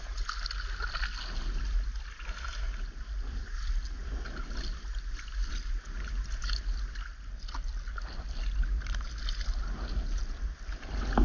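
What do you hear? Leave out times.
Sea kayak paddling: paddle strokes and water sloshing and splashing against the hull, over a steady low rumble.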